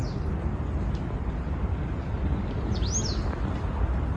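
Small birds chirping, a few short high calls just at the start and a quick cluster about two and a half seconds in, over a steady low background rumble.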